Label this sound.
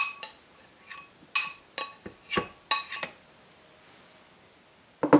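food processor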